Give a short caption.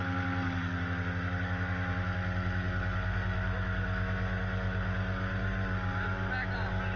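ATV engine running under throttle, its pitch rising and falling.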